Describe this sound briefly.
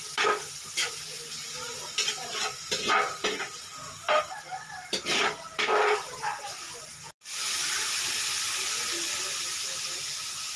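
Diced meat sizzling as it fries in a large steel wok, with a metal ladle scraping and stirring against the pan in repeated irregular strokes.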